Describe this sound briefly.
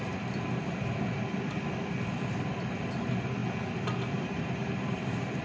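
Steady rumbling noise with a faint hum, unchanging throughout.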